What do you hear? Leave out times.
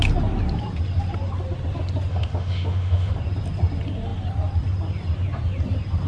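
Chickens clucking.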